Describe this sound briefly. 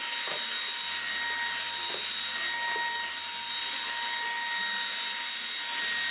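Shark IONFlex DuoClean cordless stick vacuum running steadily on a hard floor, a constant motor whine over airflow noise.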